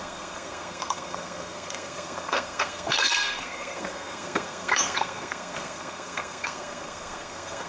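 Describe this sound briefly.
Steel tooling and a hot steel bar clinking and clanking on the cast bolster plate of a fly press as they are set in place with tongs.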